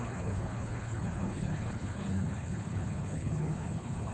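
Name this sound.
engine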